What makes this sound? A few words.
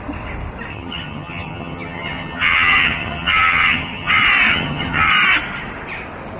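crow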